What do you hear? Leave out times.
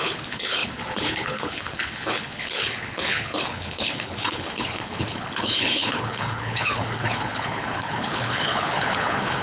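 Ghee sizzling in a steel kadhai while a metal spoon stirs and scrapes the pan as dry fruits and fox nuts (makhana) are roasted.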